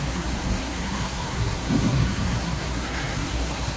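Steady low background noise with a short low sound about two seconds in.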